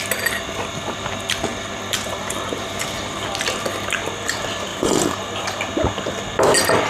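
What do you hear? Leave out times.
Eating at a table: light, scattered clinks and taps of cutlery against plates and bowls.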